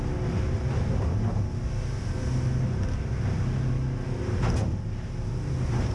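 Outboard engines running steadily at about 25 mph, heard inside the boat's enclosed wheelhouse. The hull slams through wind chop and spray hits a few times, hardest about four and a half seconds in.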